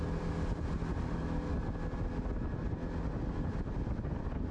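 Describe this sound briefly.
Motorboat engine running steadily at cruising speed, heard from the helm, with the rush of wind and water along the hull.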